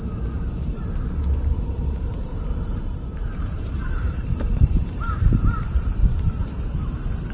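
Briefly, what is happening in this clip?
A steady, high insect chorus, with short bird calls coming and going over it. Close to the microphone, a cat licks a squeeze tube of cat treat.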